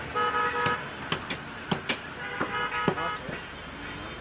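Butcher's cleaver chopping beef on a wooden stump block, a handful of sharp chops. Vehicle horns toot twice in the background.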